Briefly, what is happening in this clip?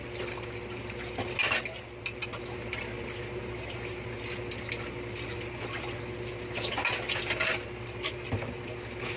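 Dishes being washed by hand at a stainless steel sink: plastic plates and bowls knocking together and set down in a plastic dish rack.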